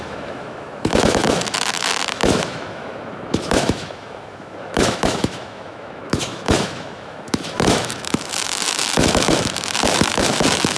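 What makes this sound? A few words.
fireworks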